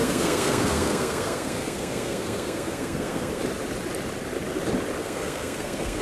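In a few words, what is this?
ocean waves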